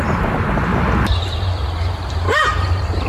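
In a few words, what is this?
ambience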